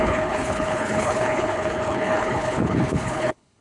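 Outdoor parking-lot ambience from video footage: a steady rush of background noise with a constant mid-pitched hum. It cuts off abruptly about three and a half seconds in.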